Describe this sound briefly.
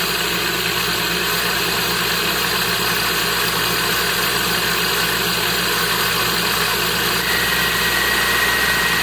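Cylinder boring bar running steadily while its counterbore cutter is hand-fed into the aluminium jet ski cylinder.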